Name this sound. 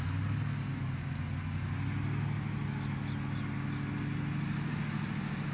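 dump truck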